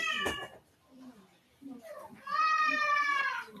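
Two long, high-pitched calls, each slightly falling in pitch: the first trails off under a second in, the second runs for about a second past the middle.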